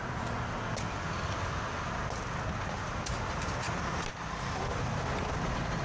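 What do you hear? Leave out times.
Cleaver chopping into the husk of a young green coconut.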